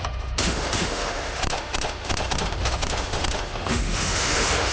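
Heavy rifle and machine-gun fire, many shots a second overlapping. Near the end comes a rushing blast as a rocket is fired from a launcher tube.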